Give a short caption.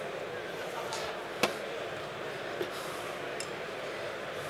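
Steady background noise of a large exhibition hall.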